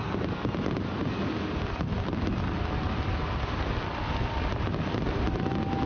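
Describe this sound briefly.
Fireworks show going off: a dense, unbroken run of bangs and crackles over a low rumble.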